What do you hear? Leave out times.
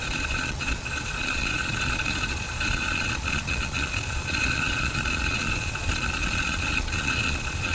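2.5-inch IBM Travelstar laptop hard drive in an iBook G4, spinning with a steady faint high whine and a few scattered faint seek clicks as it works during boot.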